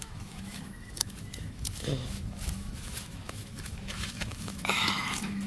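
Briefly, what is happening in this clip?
Hand pruning shears cutting stems and roots at the base of a shrub: a string of sharp snips and clicks.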